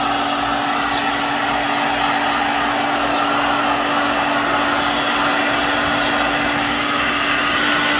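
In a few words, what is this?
heat gun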